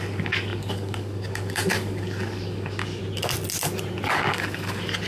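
A small plastic bag of rhinestones crinkling with scattered light clicks as it is handled, then a cluster of snips and crinkling in the second half as small scissors cut the bag open.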